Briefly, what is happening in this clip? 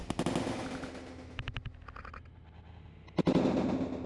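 Boxing gloves smacking focus mitts in quick runs of punches: sharp, rapid slaps.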